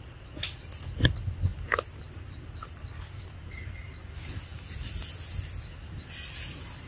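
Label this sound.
bird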